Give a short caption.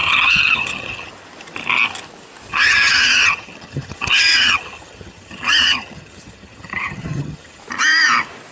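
Warthog squealing in distress as a leopard holds it.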